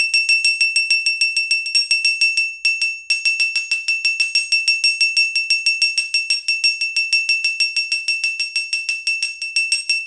Sound effects > Other
Glass applause 38
XY, wine-glass, solo-crowd, Tascam, clinging, FR-AV2, NT5, single, indoor, glass, individual, Rode, cling, applause, person, stemware